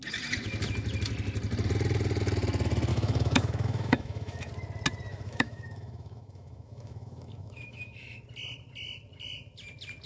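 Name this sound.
vehicle engine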